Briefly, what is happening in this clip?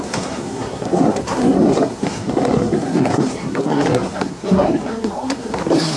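Indistinct voices of people talking as they walk.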